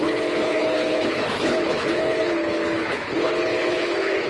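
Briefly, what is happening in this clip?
Nickel Plate Road 765's steam whistle, on a 2-8-4 Berkshire steam locomotive, sounding a series of long and short blasts.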